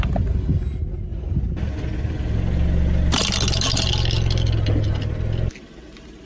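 Car engine running low with tyre rumble as the tyre rolls over a flattened cardboard box, and a loud crackling crunch about three seconds in as something under the tyre is crushed. The rumble cuts off suddenly near the end, leaving a much quieter background.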